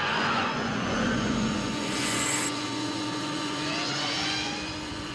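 DeLorean time-machine car engine revving hard as the car speeds past, with a short hissing burst about two and a half seconds in and a thin rising whine a little later.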